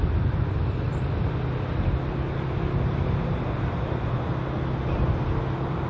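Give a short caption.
Vintage EMD diesel-electric freight locomotives X31 and B76 approaching under power, their engines giving a steady low drone.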